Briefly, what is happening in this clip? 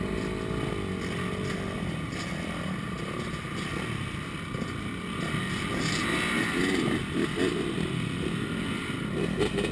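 Several motocross motorcycle engines running close by, the nearest one idling and rising and falling a few times as it is blipped, with other bikes' engines running around it.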